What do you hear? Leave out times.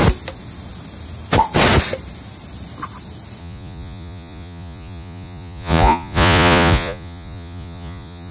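Pneumatic air crimper on a compressed-air line.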